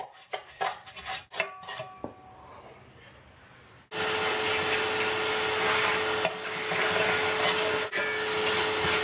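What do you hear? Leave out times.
Scraping and scratching as caked muck is worked loose around the agitator shaft in the bottom of a washing machine tub.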